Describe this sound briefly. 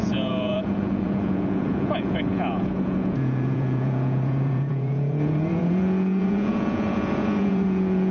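Saab 900's 16-valve turbocharged four-cylinder engine heard from inside the cabin while driving.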